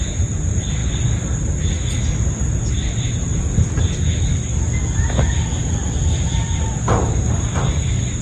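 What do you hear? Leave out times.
Insect chorus: a steady high trill with shorter chirps pulsing over it, over a faint low rumble.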